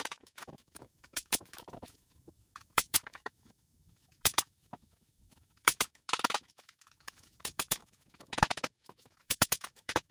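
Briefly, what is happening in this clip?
Pneumatic framing nailer firing nails through the plates into 2x4 studs. It gives sharp single shots, often two in quick succession, about two dozen in all, with pauses between.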